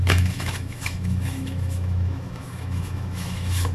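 A deck of oracle cards being shuffled by hand, with soft flicks and slides of the card edges. A few sharper flicks come in the first second and one near the end, over a faint low hum.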